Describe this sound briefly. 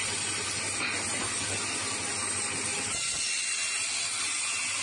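Stationary narrow-blade power saw running and cutting a curved profile through a thick wooden plank: a steady motor hum under the constant hiss of the blade in the wood.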